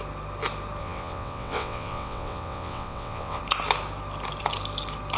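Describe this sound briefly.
Close-up chewing and crunching of crispy deep-fried pork belly (lechon kawali) with rice.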